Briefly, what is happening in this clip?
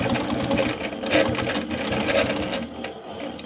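Longarm quilting machine stitching, its needle running in a fast, steady rhythm, easing off briefly several times as it is guided along a ruler.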